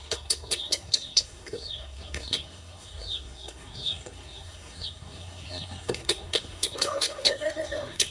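Chickens clucking, with a run of short, falling, high chirps like chicks peeping and one drawn-out cluck near the end, over many sharp light clicks.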